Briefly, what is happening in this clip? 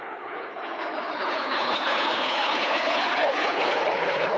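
Military jet passing low overhead again and again.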